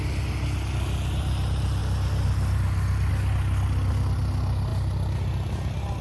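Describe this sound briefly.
Aerobatic biplane's piston engine and propeller running under power as it pulls up into a vertical climb, a steady low drone that swells slightly mid-climb.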